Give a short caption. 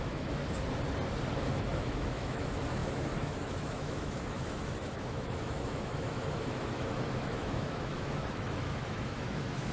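Mixed freight train's cars rolling past: a steady rumble and hiss of steel wheels on rail.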